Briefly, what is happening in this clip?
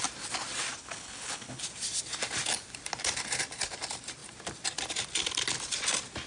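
Snap-off utility-knife blade shaving a block of chalky compressed powder in many quick scraping strokes, with crumbs crunching and crumbling off the block.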